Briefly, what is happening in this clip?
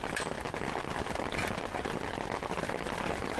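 Rain pattering on a surface.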